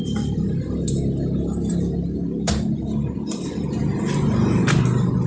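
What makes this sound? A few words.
digging tool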